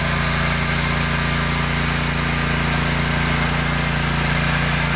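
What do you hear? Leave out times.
Hustler zero-turn riding mower's engine running steadily at low speed, an even low-pitched drone with no change in revs.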